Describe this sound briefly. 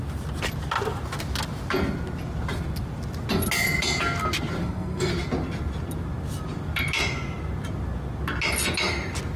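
Steel bar and steel rack brackets clinking and clanking as the bar is set into its brackets and bolted in: scattered sharp metallic knocks, some with a brief ringing.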